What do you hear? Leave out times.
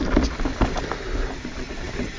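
A mountain bike rolling over a rocky dirt trail.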